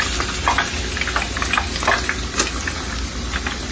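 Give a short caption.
Hot oil frying in a stainless steel skillet, a low sizzle with scattered crackles and pops, as fried catfish fillets are taken out of it.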